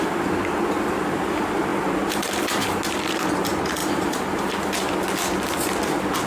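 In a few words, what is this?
pigeon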